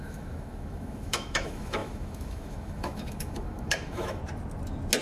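Plastic wiring-harness connectors and retaining clips clicking and rattling as they are unclipped and handled, a handful of short sharp clicks over a steady low hum.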